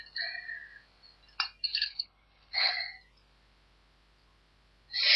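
A few short, soft rustling and shuffling sounds with a sharp click about one and a half seconds in, from a person moving about and handling things close to the microphone.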